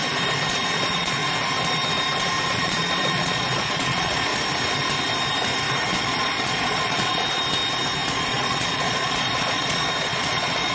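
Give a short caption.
Small DC hobby motor running steadily with a high whine, spinning the drill rod of a toy borewell drilling rig into wet sand.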